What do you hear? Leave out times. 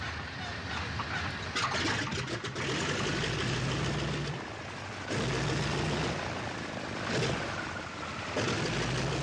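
Douglas DC-3's Wright Cyclone nine-cylinder radial engine starting up.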